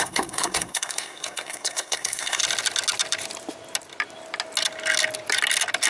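Tongue-and-groove (channel-lock) pliers tightening the flare nuts on a mini split's refrigerant line connections: a run of quick, irregular small metallic clicks and ticks, with a short pause about four seconds in.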